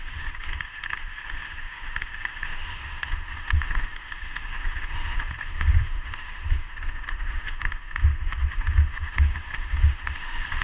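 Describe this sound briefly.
Mountain bike ridden fast down a loose rocky trail: wind rushing over the helmet camera's microphone and tyres rolling over stones, with frequent short knocks and rattles from the bike over bumps.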